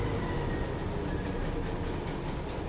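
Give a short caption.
Büssing DE double-decker bus's diesel engine heard from on board, pulling away with the engine note and a high gear whine rising in pitch. They hold for a while.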